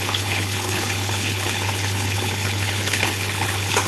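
Chicken leg pieces sizzling in oil in a frying pan, a steady hiss, with a few light clicks of a spatula against a steel bowl near the end.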